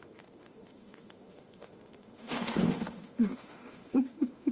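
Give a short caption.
Eurasian red squirrel husking sunflower seeds: a long run of small, sharp clicks and cracks as the shells are split.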